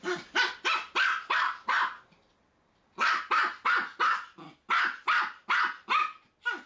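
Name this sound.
dog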